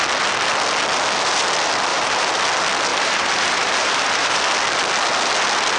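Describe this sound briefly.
Steady rush of wind and road noise over the camera microphone of a motorcycle riding at speed.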